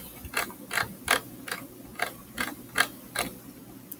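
Computer mouse scroll wheel ticking as the page is scrolled: a faint run of short, irregular clicks, about three a second.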